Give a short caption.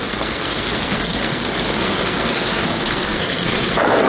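Steady heavy rain.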